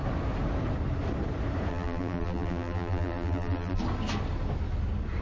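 Steady, loud rumble of a ride in a small moving vehicle, with a couple of brief sharper sounds about four seconds in.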